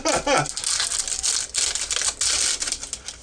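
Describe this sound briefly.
A shiny trading-card wrapper being torn open and crinkled by hand.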